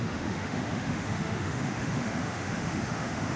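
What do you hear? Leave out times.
Steady rushing of a muddy flash-flood torrent, a mountain stream in spate after sudden torrential rain.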